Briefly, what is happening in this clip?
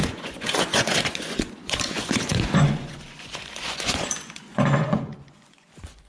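Paper-wrapped cardboard mailer being cut open with a utility knife and torn open by hand.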